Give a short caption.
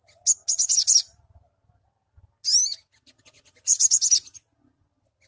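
Sogon (sogok ontong), a small caged songbird, singing in bursts of very high, rapid rasping trills with short chips between.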